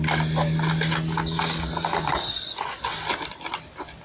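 Quick clicks and rustles of a paper card being worked under the corner tabs of a plastic spin-art platter, with fingers tapping on the plastic. Under them a low steady hum cuts off suddenly a little after two seconds in.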